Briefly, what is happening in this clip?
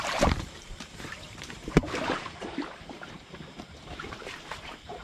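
Water sloshing and splashing in short bursts.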